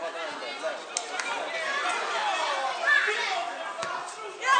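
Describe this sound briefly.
Many voices talking and calling out at once, overlapping and indistinct, with a couple of brief sharp knocks.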